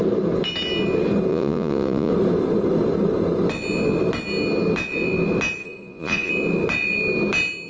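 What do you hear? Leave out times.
Hand hammer striking red-hot coil-spring steel on an anvil, forging the point of a cold chisel.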